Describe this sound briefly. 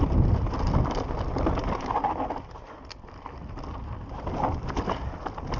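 Mountain bike descending a rough dirt and rock trail at speed: tyres grinding over dirt and stones while the bike rattles and clicks constantly over the bumps.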